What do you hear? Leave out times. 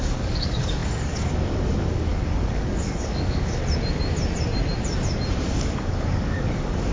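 Park ambience: a steady low rumble, with a small bird chirping short high notes in twos and threes through much of it.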